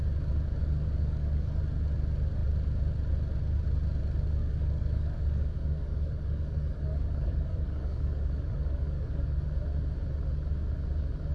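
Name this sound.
bus engine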